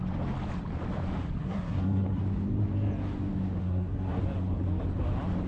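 Jet ski engine running steadily under way, a low hum with water washing against the hull and wind buffeting the microphone.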